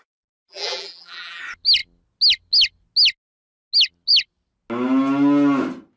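Two short, noisy calls from an unidentified animal, then a baby chick peeping: six sharp, high chirps that fall in pitch, four in quick succession and two more about a second later. Near the end a cow moos once, for about a second.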